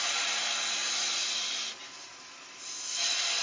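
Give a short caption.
Turning tool cutting a spinning wood blank on a wood lathe, a steady rasping cut held in four long passes with short breaks where only the lathe's running hum is left. This is a finishing cut tidying the top end of the turned cylinder.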